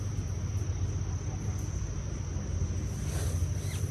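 Insects trilling in one steady high unbroken tone over a low steady rumble, with faint rustling near the end.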